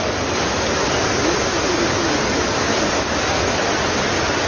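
Water of the Trevi Fountain cascading over its rocks into the basin, making a steady rushing noise, with faint voices of the people around under it.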